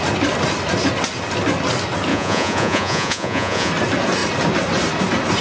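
Blackstone horizontal single-cylinder stationary oil engine running steadily, with a dense mechanical clatter of frequent clicks.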